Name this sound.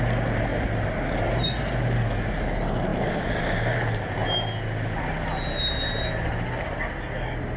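traffic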